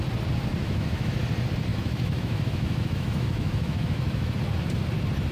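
Motorcycle and car engines idling in a traffic jam: a steady low engine rumble.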